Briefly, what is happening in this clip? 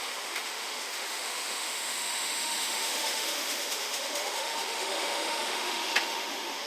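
Merseyrail electric multiple unit pulling out of the station, its traction motors whining faintly and rising in pitch as it gathers speed, over a steady rush of wheels on the rails.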